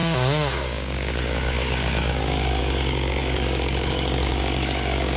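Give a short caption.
Two-stroke chainsaw running at full throttle and cutting wood, its engine note sagging and recovering again and again as the chain loads in the cut.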